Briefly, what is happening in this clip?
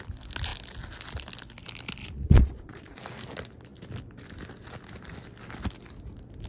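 Plastic packaging crinkling and rustling as hands handle a plastic mailer bag and wrapped item.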